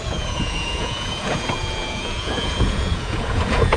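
Steady low rumble of wind and choppy water around a small fishing boat on rough sea, with a faint thin whine running through it and a few short knocks near the end.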